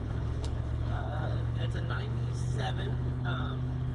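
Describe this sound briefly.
Steady low engine and road drone inside a moving vehicle's cabin.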